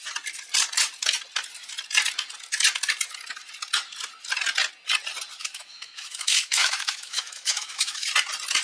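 Black PLA support material being peeled and snapped off a 3D-printed mask by hand: rapid, irregular sharp plastic clicks and crackles as the support breaks away layer by layer.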